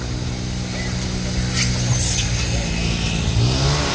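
A motor vehicle engine running with a steady low hum, its pitch rising near the end as it speeds up.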